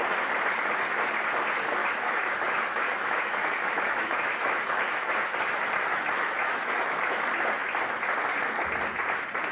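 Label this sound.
audience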